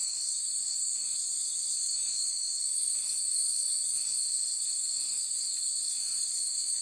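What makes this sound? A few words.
cicada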